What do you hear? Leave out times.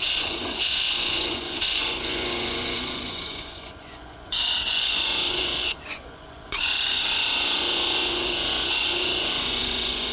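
Skew chisel cutting the bottom face of a small spinning piece of wood on a lathe: a scraping hiss in several passes.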